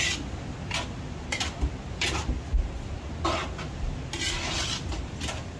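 Metal spatula scraping and stirring noodles around a large steel wok on a gas burner, in irregular strokes roughly once a second, the longest about three-quarters of the way through.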